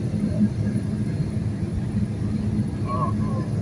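Car driving along a highway: steady low road and engine rumble heard from inside the vehicle, with a brief voice about three seconds in.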